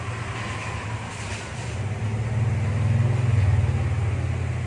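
Low engine rumble of a vehicle, swelling to its loudest a little past halfway, then easing off.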